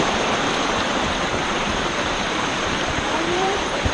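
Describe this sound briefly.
Steady rush of a creek flowing over rocks.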